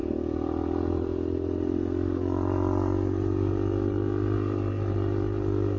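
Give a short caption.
Dirt bike engine running steadily under way at a fairly even pitch.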